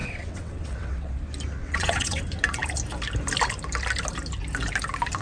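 Water dripping and splashing into a metal bowl as washed pieces of raw liver are pressed and drained on a tilted plate. The dripping starts about two seconds in and turns into a dense patter.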